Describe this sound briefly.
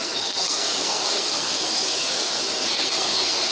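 Outdoor forest ambience.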